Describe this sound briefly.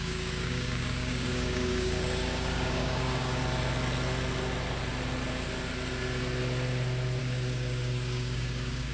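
Stand-on lawn mower (Toro Grandstand) with its engine running steadily while mowing, growing a little louder and softer as it moves about the lawn.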